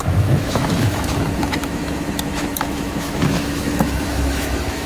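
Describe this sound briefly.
Footsteps and small handling knocks and clicks as a person moves around a car and to its trunk.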